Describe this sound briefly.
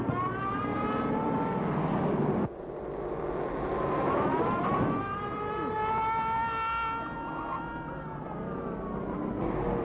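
Police car siren wailing, its pitch rising and falling over and over, with the noise of a moving car beneath it.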